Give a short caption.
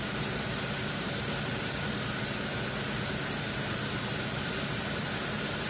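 Industrial knitting machines running together in a textile mill's knitting hall.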